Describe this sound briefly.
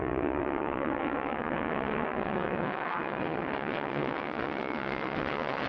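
Jet engines of a formation of four fighter jets passing overhead: a continuous roar that grows brighter as they come closer.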